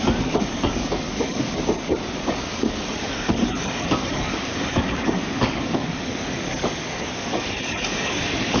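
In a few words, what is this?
steam train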